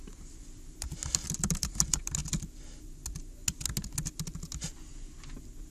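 Typing on a computer keyboard: a run of quick keystrokes, a few at first, densest through the middle, thinning out and stopping shortly before the end.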